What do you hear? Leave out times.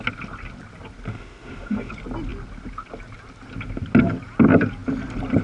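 Choppy sea water lapping and slapping against the hull of a moving sea kayak, with irregular splashes and knocks.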